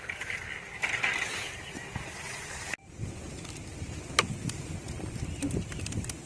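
Bamboo and wooden poles knocking and scraping as they are handled, then, after a sudden cut, a log fire crackling with scattered sharp pops over a low rumble.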